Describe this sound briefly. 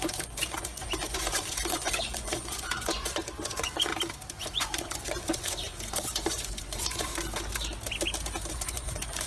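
Pekin ducklings pecking feed off the bottom of an aluminium basin: a rapid, irregular clatter of small bill taps on the metal, with a few faint peeps.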